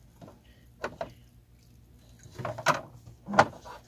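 Hard plastic lid of a JustSmart hydroponic garden's reservoir being handled and set back in place: a few light clicks, then a louder run of clacks and knocks near the end.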